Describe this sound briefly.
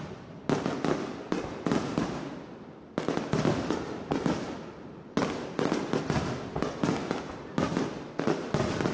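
Aerial firework shells bursting in a dense, continuous barrage.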